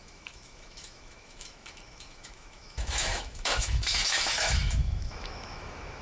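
Lump charcoal burning in a metal chimney starter, giving faint scattered crackles and glassy tinkles. About two and a half seconds in, a louder rushing noise with a low rumble comes in for about two seconds.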